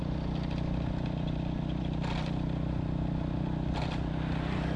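Motorcycle engine running at a steady cruise while riding along a road, with wind rushing over the microphone and two brief gusts of noise partway through.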